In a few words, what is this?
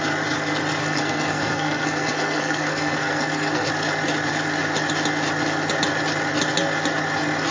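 electric mixer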